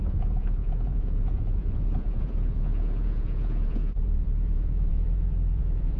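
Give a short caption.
Small fishing boat's engine running steadily with a low hum.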